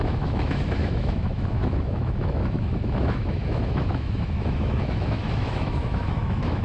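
Wind buffeting the microphone held outside a passenger train running fast downhill, over the steady rumble and clatter of the carriages' wheels on the rails.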